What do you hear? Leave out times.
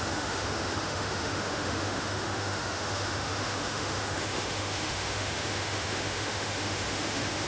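Heavy monsoon downpour: a steady, dense hiss of rain.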